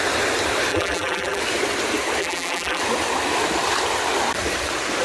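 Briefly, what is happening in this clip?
Shallow, stony river running steadily over rocks: a constant, even rush of water.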